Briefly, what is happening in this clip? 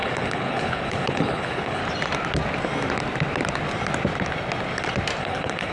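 Light rain: scattered raindrops ticking irregularly over a steady soft hiss.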